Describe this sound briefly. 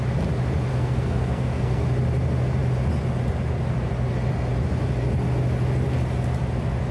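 Scania DC09 9-litre five-cylinder diesel of a double-decker bus droning steadily under way, heard from inside the passenger saloon along with road and tyre rumble. The bus is cruising with a steady engine note.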